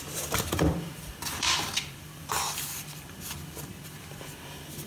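A lidded plastic tub shaken to coat a piece of chicken in dry flour mix, giving three knocks in the first two and a half seconds as the piece hits the sides; then only faint handling noise.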